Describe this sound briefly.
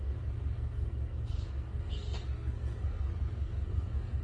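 Tugboat's diesel engines running with a steady low drone, heard inside the wheelhouse.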